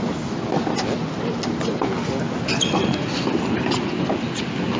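Tennis balls struck by rackets during a practice rally: several sharp pops a second or more apart, the loudest about half a second in, about one and a half seconds in and near the end, over faint voices.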